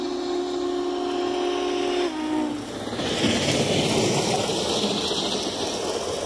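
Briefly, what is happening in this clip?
The model 4449 steam locomotive's sound system gives long steam-whistle blasts.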